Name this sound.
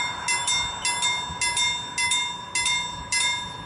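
crossing bell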